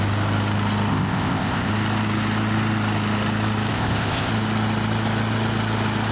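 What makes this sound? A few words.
ride-on mower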